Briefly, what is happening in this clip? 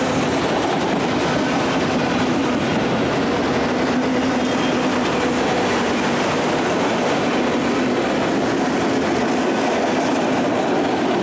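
Norfolk Southern EMD SD70ACE diesel locomotive approaching and growing louder.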